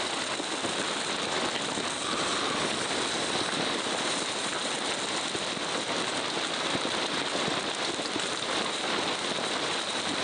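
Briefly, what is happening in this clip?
Heavy rain falling steadily on the tent fabric, heard from inside, over chicken yakitori sizzling and crackling on a charcoal grill.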